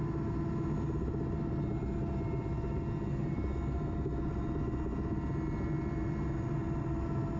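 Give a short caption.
Helicopter engine and rotor noise inside the cabin: a loud, steady low drone with a constant whine of several held tones over it.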